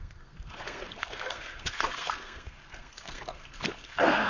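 A hooked giant trevally splashing and thrashing at the water's surface as it is brought in, with scattered small splashes and one loud splash a little after four seconds in.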